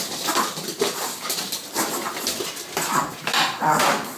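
Small dog whimpering softly, with scattered light clicks and one sharper click about three and a half seconds in.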